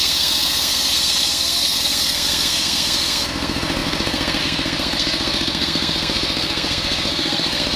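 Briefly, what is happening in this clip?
Table circular sawmill running steadily, its large blade ripping coconut-wood boards, over a constant machine drone.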